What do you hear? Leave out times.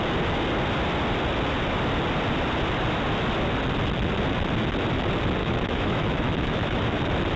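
Onboard recording of a Ducati 888's V-twin racing engine at speed, largely buried under loud, overdriven wind rush on the microphone.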